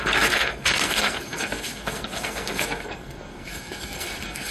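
Thin paper leaflet being sliced with a freshly sharpened hatchet blade as a sharpness test: several short papery cutting and rustling sounds with one sharp click about a second in, a few more near three seconds, then quieter.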